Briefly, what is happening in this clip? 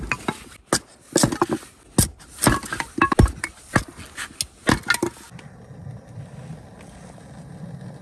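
Hatchet chopping and splitting kindling wood.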